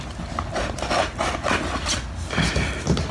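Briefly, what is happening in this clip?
Plastic seal being opened on a box: faint, irregular rubbing, scraping and crinkling with small clicks.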